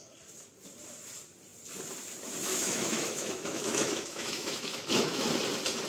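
Plastic rice sack crinkling and rustling as it is handled and twisted shut, growing loud about one and a half seconds in.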